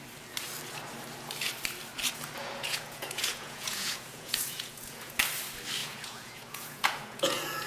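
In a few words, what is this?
cough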